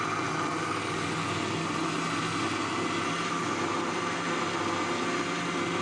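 Electric mixer-grinder running steadily at full speed, grinding pieces of bread into fine breadcrumbs: a loud, even motor hum and whine with no change in pitch.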